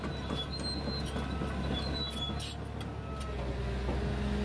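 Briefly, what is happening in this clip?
Hitachi ZX850LC-3 excavator travelling on its steel crawler tracks: track links clank and squeal with many small metallic clinks, over the running diesel engine.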